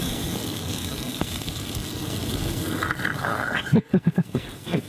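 A steady hiss, then a short burst of choppy laughter about four seconds in.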